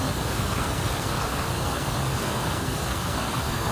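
Steady, even rushing noise of outdoor background ambience, with no distinct events.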